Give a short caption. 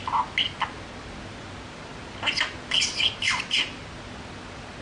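Budgerigar chattering in short, sharp calls in two bouts.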